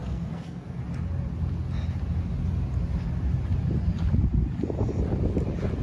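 Wind buffeting a handheld phone microphone, a heavy uneven rumble that grows stronger in the second half.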